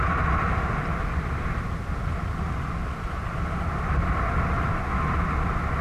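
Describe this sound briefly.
Wind rushing over the camera's microphone during a paraglider flight.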